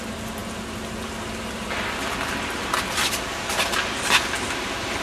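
A faint steady hum, then about two seconds in the steady running noise of a vehicle moving along a road, with a few sharp clicks a second or so apart near the middle.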